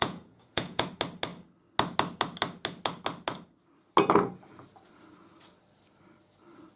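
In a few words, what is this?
hammer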